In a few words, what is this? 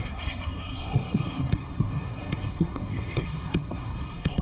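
football training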